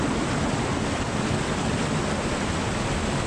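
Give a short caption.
Waterfall and creek rushing over rocks and logs in a steady roar.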